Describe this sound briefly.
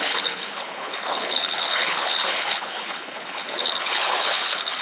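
Loaded grain hopper cars of a freight train rolling past close by: wheels running on the rails with metallic clinking and clanking, and a thin high squeal that comes and goes.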